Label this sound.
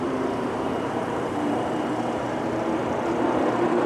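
vehicle engine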